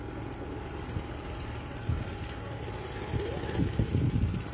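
Small motorbike engine running as it rides up and pulls in, over a steady low rumble; it is loudest and most uneven about three and a half to four and a half seconds in, as the bike arrives.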